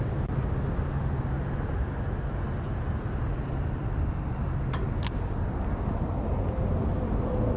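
Steady road traffic noise from a highway and overpass, with a couple of sharp ticks about five seconds in.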